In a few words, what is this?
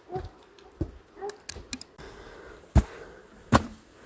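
hooting call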